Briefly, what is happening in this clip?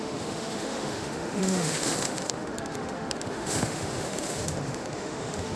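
Steady wash of surf and wind at the shoreline.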